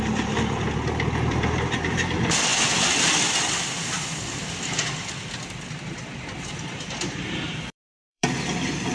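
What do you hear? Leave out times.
JCB 3DX backhoe loader's diesel engine running and revving up and down under hydraulic load as the bucket scoops and lifts gravel, with scattered knocks and clatter from the gravel and bucket.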